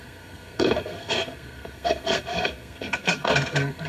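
A glass pot lid with a metal rim clinking and scraping against the rim of a metal cooking pot as it is handled and set back on. It makes a run of irregular clinks, and the loudest knock comes about three and a half seconds in.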